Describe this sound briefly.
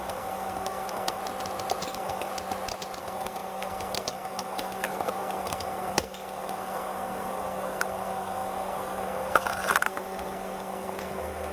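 Typing on a computer keyboard: a run of quick key clicks over a steady electrical hum.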